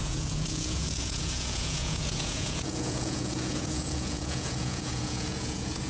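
Electric arc welding on a steel truck axle housing: the arc gives a steady sizzling hiss as a weld bead is laid along the crack, a little lighter about two and a half seconds in.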